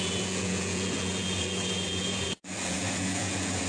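Steady mechanical hum of a household appliance, with a faint high whine over it; the sound drops out for an instant about two and a half seconds in, then the hum resumes.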